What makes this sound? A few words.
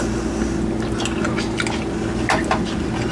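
fork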